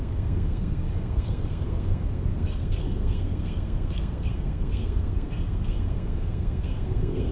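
A small bird calling over and over, faint: short high notes that each drop sharply in pitch, about two a second, starting about half a second in, over a low steady hum.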